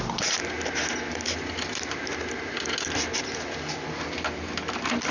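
Punch card being handled and fed into the card reader of a Brother KH260 knitting machine: light crinkling and rustling of the card with scattered clicks, a louder rustle about half a second in and a quick run of clicks near the end.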